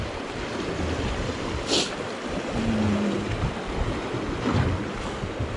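River water rushing past a drift boat, with wind buffeting the microphone in an uneven low rumble. A single sharp click about two seconds in.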